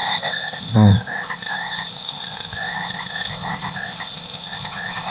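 A steady background chorus of small calling animals, most likely frogs: a high rippling trill that breaks off now and then, with softer repeated calls lower down. About a second in, a brief loud voice sound cuts in.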